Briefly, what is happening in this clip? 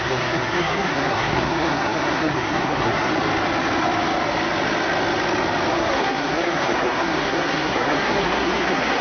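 A John Deere 4052R compact tractor's four-cylinder diesel engine runs steadily while the tractor is driven.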